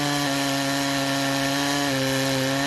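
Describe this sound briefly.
A G272 clone chainsaw's two-stroke engine held at high revs, cutting through a green hardwood log with a 36-inch bar and full-chisel chain.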